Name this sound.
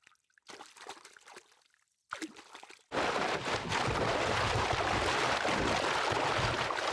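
dolphin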